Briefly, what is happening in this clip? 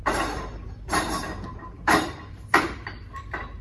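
Wing Chun wooden dummy being worked through its form with forearms and hands.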